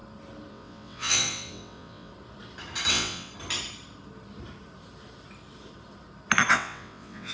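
Kitchen utensils and dishes clattering while someone gets things out of a lower cupboard. There are several separate clinks and knocks, with the loudest about a second in and a quick cluster of them near seven seconds.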